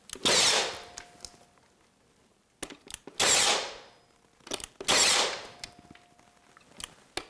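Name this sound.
nail gun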